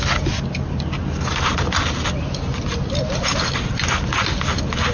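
Paintbrush stroking and dabbing on a canvas board: faint, short strokes at an uneven pace over a low steady room hum.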